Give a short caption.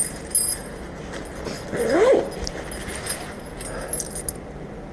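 Keys jangling.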